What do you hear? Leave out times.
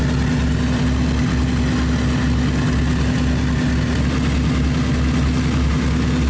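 Boeing B-29 Superfortress's Wright R-3350 18-cylinder radial engines running at low power, propellers turning, in a steady heavy drone.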